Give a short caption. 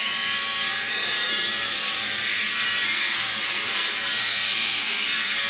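Electric hair clippers buzzing steadily while cutting hair along the side of the head, starting the bald line.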